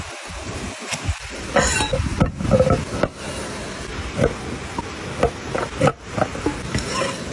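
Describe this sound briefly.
Broad kitchen knife cutting food on a wooden board: scattered single knocks and slices.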